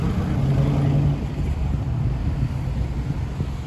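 Road traffic close by: a London black cab's diesel engine running in front of the microphone, its steady low hum fading away about one and a half seconds in, over a constant rumble of traffic.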